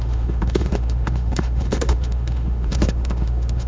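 Computer keyboard keys clicking in an irregular scatter of presses over a low steady hum.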